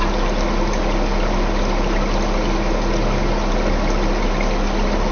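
A vehicle engine idling steadily: a constant low hum under an even rushing noise.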